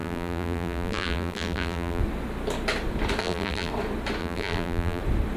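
A loose run of about ten light, sharp clicks and taps over a steady low hum.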